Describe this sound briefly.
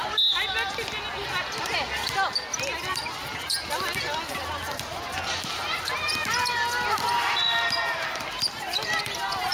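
A basketball being dribbled and bounced on a hard court, a string of sharp knocks, amid the voices of players and spectators talking and calling out.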